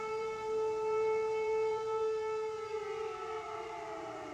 Utena, Lithuania, warning sirens
The test of the public warning and information system.